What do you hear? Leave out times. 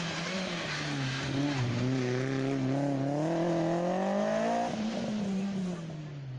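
Rally car engine driven hard on a stage.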